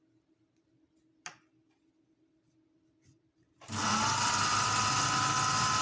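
Electric sewing machine stitching a seam through heavy fabric. A single click comes first, then about four seconds in the motor starts: its whine rises briefly, then runs steadily at full speed.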